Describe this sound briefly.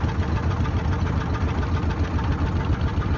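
Engine running steadily with fast, even firing pulses.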